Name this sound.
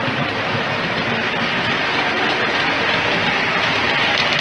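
model train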